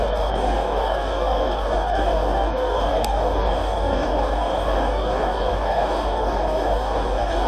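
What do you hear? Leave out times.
Steady drone of diesel train engines idling, echoing under the station's train shed.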